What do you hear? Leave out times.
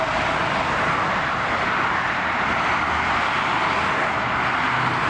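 Steady roar of motorway traffic, with lorries and cars passing at speed, mostly tyre noise over a low engine drone.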